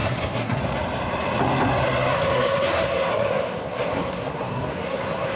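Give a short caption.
Large Caterpillar wheel loader's diesel engine working as the machine tips gravel into a steel tipper trailer and drives to the stockpile, its noise rising and falling as it moves.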